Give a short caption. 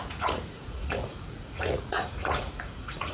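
A person gulping water from a glass, heard close up: a string of separate swallows with short gaps between them.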